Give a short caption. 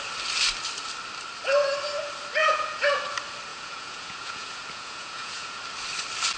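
Beagles baying while running a rabbit.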